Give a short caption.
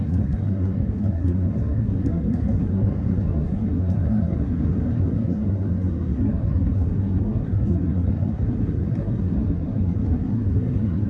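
Airbus A321neo's CFM LEAP-1A turbofans at takeoff thrust, heard from inside the cabin over the wing: a loud, steady low rumble through the takeoff roll, liftoff and initial climb.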